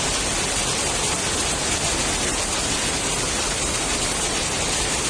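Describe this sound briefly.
Water pouring over a low waterfall ledge and crashing into churning white water below, a loud steady rush close to the microphone.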